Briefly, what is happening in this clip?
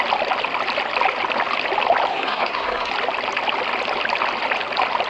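Shallow stream running over stones, a steady babble of water that does not let up.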